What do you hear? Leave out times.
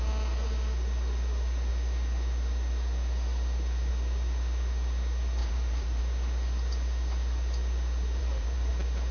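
Loud, steady low hum with a faint hiss over it, unchanging throughout.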